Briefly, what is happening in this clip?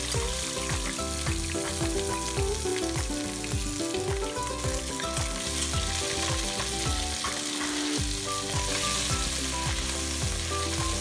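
Diced bell pepper, carrots and potatoes sizzling as they fry in oil in a stainless steel pot, stirred now and then with a metal spoon.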